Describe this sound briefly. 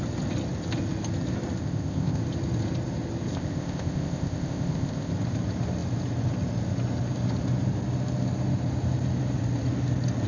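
Car driving on a sandy track, heard from inside the cabin: a steady low rumble of engine and tyres.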